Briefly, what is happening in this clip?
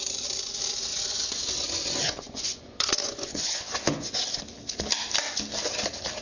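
Utility knife cutting through corrugated cardboard on a tabletop: a long, rasping scrape in several long strokes with brief pauses between them.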